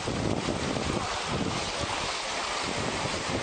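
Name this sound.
wind and surf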